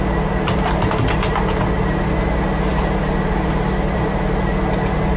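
Computer keyboard typing: a quick run of about half a dozen keystrokes about half a second in, over a steady low electrical hum.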